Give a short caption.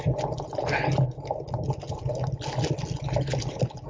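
Drop-bar bicycle ridden over bumpy grass, heard through a handlebar-mounted camera: a muffled, irregular rattle of small clicks and knocks from the bike over the rough ground, over a low steady hum.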